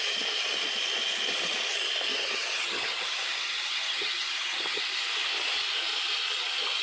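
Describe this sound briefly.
Bathroom faucet running into a sink.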